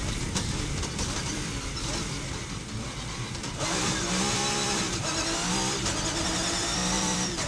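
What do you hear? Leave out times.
Off-road rally car's engine heard from inside the cockpit, running hard.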